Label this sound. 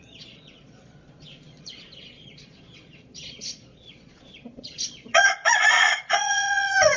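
rooster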